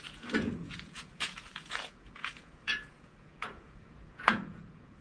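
Irregular metal clanks and knocks from hands and a tool socket working a bolt into a gooseneck coupler, the loudest about half a second in, near four and a half seconds and at the end.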